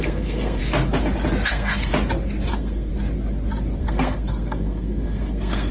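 Scattered light clicks and taps as a capuchin monkey's hands handle a sewing machine's housing and fittings around the needle. The sharpest click comes a little past a second in.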